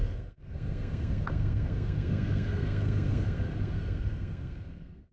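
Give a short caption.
Low, steady rumble of city traffic and street ambience.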